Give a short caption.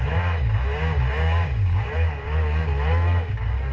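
Kawasaki 650SX stand-up jet ski's two-stroke twin engine idling with water splashing against the hull.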